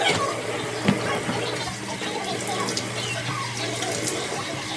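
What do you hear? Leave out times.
Bathroom sink tap running steadily while water is splashed onto the face by hand, with small irregular splashes over the flow.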